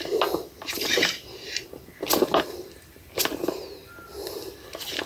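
Baitcasting reel being cranked while a topwater popper lure is twitched back: a faint, uneven string of short crunching clicks and pops, roughly one a second.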